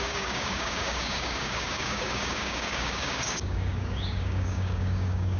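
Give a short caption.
Woodland birds chirping and calling: a run of short, high calls over a steady background hiss.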